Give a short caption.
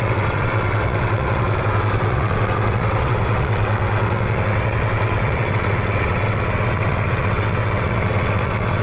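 Diesel tractor engines, a Fiat 480's among them, running steadily with a low throb as they work under load hauling a heavy sugarcane trolley.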